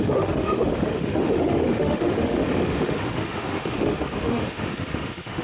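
Wind buffeting the microphone over the running engine of a Fordson tractor pulling a plough through grassland.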